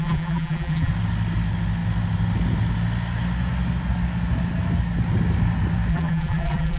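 Tractor's diesel engine running steadily and loud, with a low, even hum.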